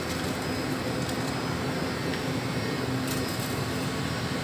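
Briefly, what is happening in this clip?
Steady mechanical hum with a constant low tone, under faint crinkling of a plastic wrapper as ash is tipped from it into a glass conical flask.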